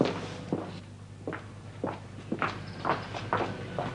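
Footsteps on a hard surface: a series of uneven, separate steps.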